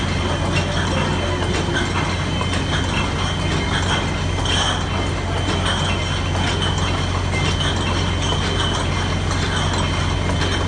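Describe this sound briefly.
Mobile wine bottling line running. Glass wine bottles clink and clatter against each other and the rotary filler's star wheels, with many sharp clicks over a steady machine hum and a steady high whine.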